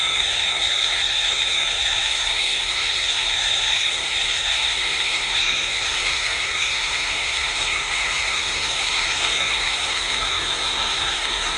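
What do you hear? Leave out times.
F-35B fighter's jet engine (Pratt & Whitney F135 turbofan) running on the flight deck: a loud, steady high whine over a continuous rush of jet noise.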